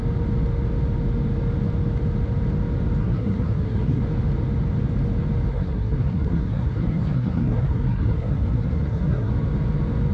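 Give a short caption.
Airliner cabin noise inside an Airbus A319 descending on approach: a steady low rush of airflow and engines with a constant mid-pitched engine hum over it.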